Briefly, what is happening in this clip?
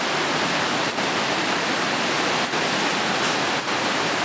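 East Fork Quinault River rapids rushing through the gorge below the bridge, a steady even roar of whitewater.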